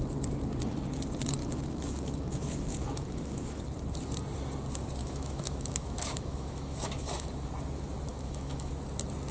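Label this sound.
twigs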